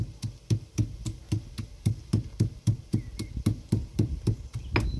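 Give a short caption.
Stone pestle pounding garlic and green chillies in a heavy stone mortar.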